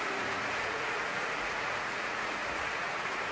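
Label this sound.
audience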